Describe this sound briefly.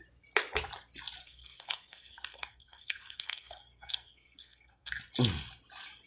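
Wet mouth sounds of eating: chewing, lip smacks and small clicks, with a few short low throat sounds.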